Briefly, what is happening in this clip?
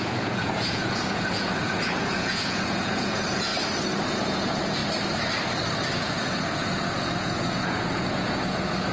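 Heavy diesel engines running steadily, a loud drone with a constant low hum.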